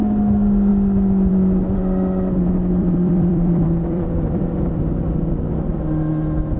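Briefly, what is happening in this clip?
BMW S1000RR inline-four engine through an Akrapovic exhaust, heard from the rider's seat.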